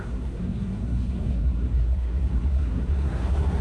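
Light truck's engine running, a low rumble that swells about a second in and holds steady.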